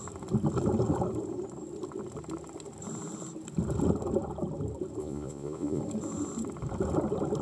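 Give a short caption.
Underwater sound of a scuba diver breathing through a regulator.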